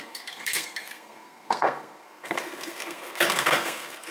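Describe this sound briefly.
A cardboard shipping box being opened by hand: packing tape slit with a cutter and cardboard flaps pulled and scraped, heard as irregular rustling and scraping bursts.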